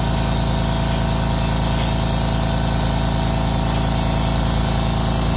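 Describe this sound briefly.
California Air Tools 8-gallon oil-free air compressor running steadily, its motor and pump filling the tank while pressure builds.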